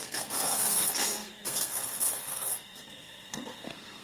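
A handful of small metal charms clinking and rattling together as they are stirred by hand, a dense run of light clicks that dies away about three quarters of the way in.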